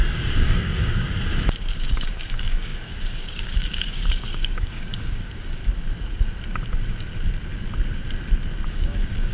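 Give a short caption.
Wind buffeting the microphone on a moving mountain bike.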